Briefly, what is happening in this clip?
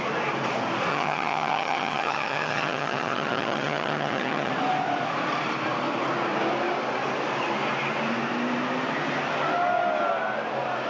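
BriSCA F1 stock cars racing as a pack, their engines revving up and down in a steady roar. Voices can be heard underneath.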